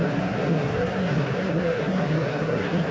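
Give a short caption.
Steady noise of the gas burner heating the pukis mould.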